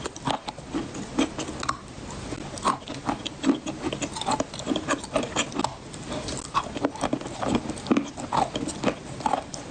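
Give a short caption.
Close-miked chewing of a bite of edible chalk.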